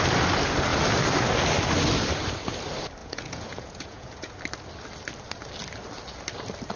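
A loud rushing noise fades out about two and a half seconds in. After it, scattered drips of water tap irregularly on a surface.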